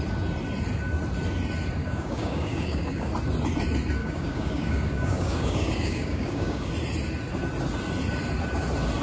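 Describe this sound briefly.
Double-stack intermodal well cars rolling past with a steady low rumble of steel wheels on rail.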